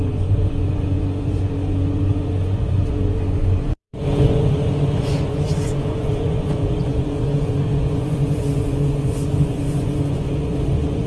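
Steady machine hum of a bakery's revolving-hearth oven running, with a few steady held tones in it. It drops out for a moment about a third of the way in, and there are a few light clicks later on.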